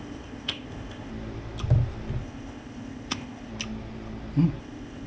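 Mouth sounds of crisp green mango slices being bitten and chewed close to the microphone, with about four short sharp crunches spread a second or so apart.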